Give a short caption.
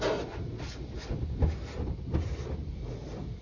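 Car wash soft-cloth brushes and hanging cloth curtain slapping and swishing against the car, heard from inside the cabin.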